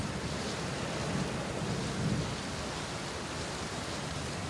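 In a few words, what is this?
rain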